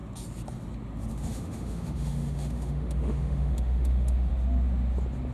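Domestic rooster held close to the microphone, making a low murmur that grows steadily louder, then breaking into a loud call right at the end.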